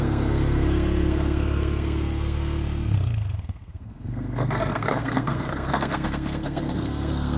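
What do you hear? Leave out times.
CFMoto CForce 520 ATV's single-cylinder engine running under load while snowplowing, rising and falling with the throttle.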